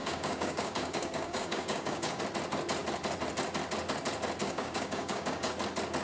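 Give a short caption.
CNY E900 computerised embroidery machine stitching a design, with a rapid, even clatter of the needle that runs on without a break. The machine is working again after being repaired for a total power failure.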